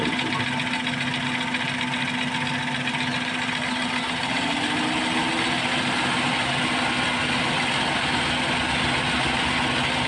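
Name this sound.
car engine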